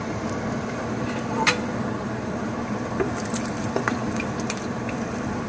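Falafel deep-frying in a pot of hot oil, sizzling steadily with scattered small pops and crackles.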